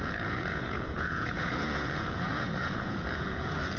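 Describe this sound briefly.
Dirt bike engine running loudly and steadily at high revs under racing load, heard from a camera mounted on the bike.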